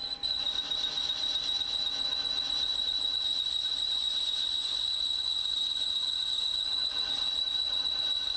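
Brazed carbide boring bar chattering in a CNC lathe boring cut in aluminium: a steady high-pitched squeal that starts just after the beginning and holds at one pitch. The chatter comes from a dull, not very sharp bar lacking rigidity.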